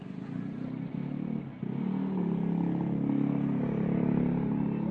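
Motor scooter engine running close by, its steady hum jumping up and growing louder about one and a half seconds in.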